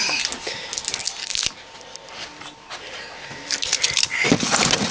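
Rummaging in a storage bin: rustling and small clicks and knocks of things being moved about by hand, sparse at first, then denser and louder in the last second or so.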